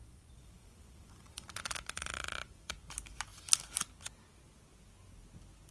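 Handling of a compact plastic camera speedlight. About one and a half seconds in there is a short run of rapid ratcheting clicks as its head is swivelled through its click-stops. Several sharp plastic clicks follow as a snap-on diffuser cap is pushed onto the flash head.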